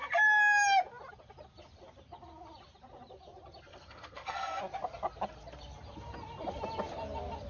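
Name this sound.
rooster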